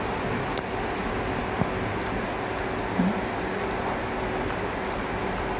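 Steady background hiss with a few faint, sharp clicks, one about half a second in and another about one and a half seconds in.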